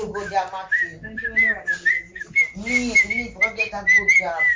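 Person whistling on one high pitch that wavers up and down, starting about a second in and breaking off now and then, over children's voices.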